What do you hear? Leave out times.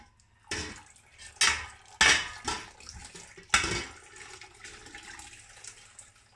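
Wort splashing and draining back into a stainless steel brew pot as a wet mash grain bag is lifted and set on metal rods across the pot.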